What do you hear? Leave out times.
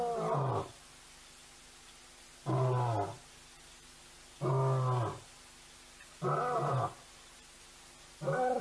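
Young male lion roaring, about eight roars in a row.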